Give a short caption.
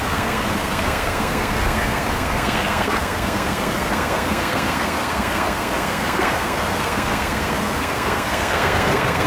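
Steady rushing outdoor noise of wind and river water, with no distinct engine note.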